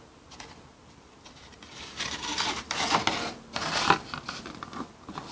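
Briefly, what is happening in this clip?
Thick cardboard board-book page being turned by hand.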